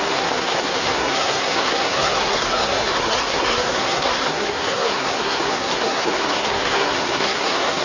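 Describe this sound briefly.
Heavy rain pouring down onto wet ground, a steady, even hiss.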